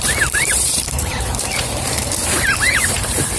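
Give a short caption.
Goose goslings peeping.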